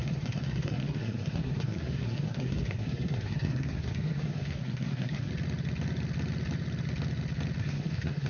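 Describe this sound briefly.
Big Dog Ridgeback chopper's V-twin engine idling steadily through loud exhaust pipes.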